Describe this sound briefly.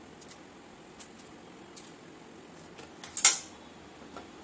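Kitchen items handled on a countertop: a few light clicks and taps.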